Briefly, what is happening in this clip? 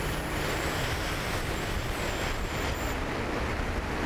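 Onboard recording of a model aircraft's motor droning steadily under a constant wind rush on the microphone.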